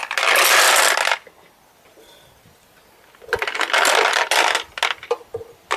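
Ceramic milling balls sliding and rattling inside a plastic ball-mill tank as it is lifted and tipped, in two rushes of about a second and a half each. A few knocks follow near the end as the tank is set onto the mill's rollers.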